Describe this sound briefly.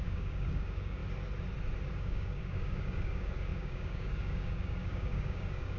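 Volvo B5LH hybrid double-decker bus on the move, heard from inside the passenger cabin.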